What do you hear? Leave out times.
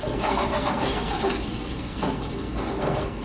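Pancake batter sizzling steadily in a greased nonstick frying pan over a gas burner, with a few brief sounds as the pan is shifted on the grate.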